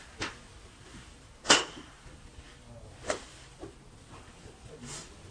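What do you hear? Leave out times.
Sharp cracks of golf clubs striking golf balls, four clear strikes at uneven intervals with fainter clicks between.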